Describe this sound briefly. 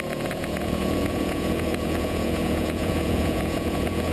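Go-kart engine running flat out on track, heard on board, its note rising and falling repeatedly with throttle through the corners.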